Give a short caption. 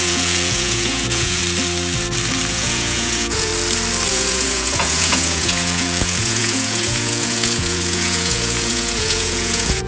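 Cubes of firm tofu sizzling as they fry in hot oil in a frying pan.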